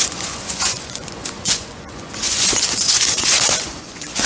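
Footsteps crunching through dry leaf litter on a forest floor, irregular crackling steps, with one sharper snap about three-quarters of the way through.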